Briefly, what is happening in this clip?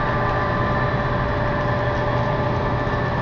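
HO-scale model freight train running along the layout track: a steady mechanical hum with rolling noise, slowly fading.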